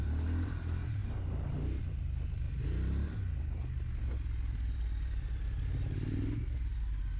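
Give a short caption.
2019 Triumph Scrambler's parallel-twin engine running as the bike is ridden, under heavy low wind buffeting on the microphone.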